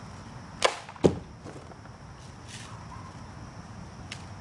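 Daisy multi-pump BB air rifle fired once: a sharp crack, then a second sharp crack less than half a second later, and a faint click a few seconds on, over a steady high drone of insects.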